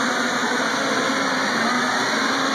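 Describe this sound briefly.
Electric motors and propellers of the ETFD2 multicopter hovering: a steady whir whose pitch wavers slightly as it holds position.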